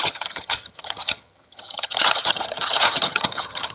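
Foil wrapper of a Topps Series 1 baseball card pack being torn open and crinkled by hand, in two bouts of crackling with a short pause about a second in.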